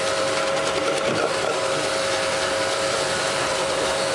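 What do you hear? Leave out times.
Pistachio slicing machine running: a steady motor hum with a continuous scraping and rasping as the nuts are cut into thin slivers.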